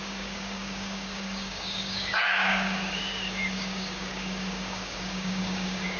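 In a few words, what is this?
deer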